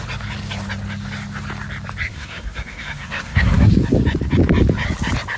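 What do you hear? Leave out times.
An American Bully puppy panting. The puppy is tired.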